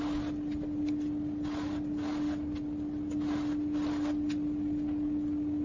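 A hand rubbing and pressing white strips down onto a wooden cabinet frame, making irregular swishes of about half a second each, with a few faint clicks. A steady hum runs underneath.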